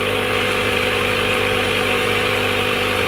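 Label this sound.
aquarium pump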